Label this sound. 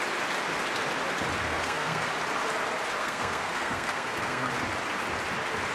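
audience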